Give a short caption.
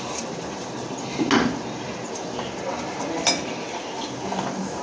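Metal kitchen utensils and steel pots clinking and knocking: scattered single taps.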